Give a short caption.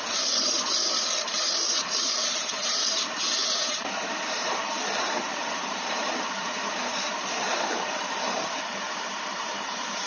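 Wood lathe running, first with a steady motor hum.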